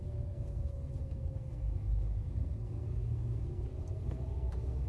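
Car driving slowly, heard from inside the cabin: a steady low rumble of engine and road noise, with a faint hum above it.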